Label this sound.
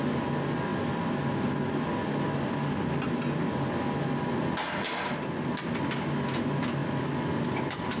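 blade rubbing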